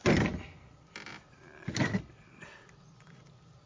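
Three knocks and thumps on a folding table, the loudest about a quarter second in, with creaky handling noise between them. They come from a heat gun being set down and a PEX tube being twisted and worked on its fitting.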